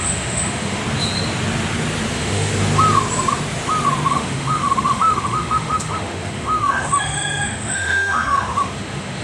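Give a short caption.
Zebra dove (perkutut) cooing in repeated phrases of quick, rippling notes, with high thin chirps now and then above it and a steady low background hum.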